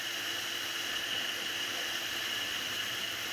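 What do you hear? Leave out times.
Suzuki GSR750's inline-four engine running at a steady cruise, its note drifting slowly up and down in pitch, under a steady hiss.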